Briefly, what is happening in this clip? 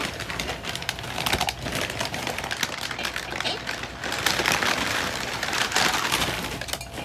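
White plastic and paper wrapping crinkling and rustling as a purchase is pulled out and unwrapped by hand, in uneven surges.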